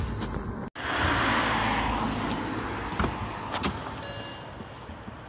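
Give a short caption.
Car door sound.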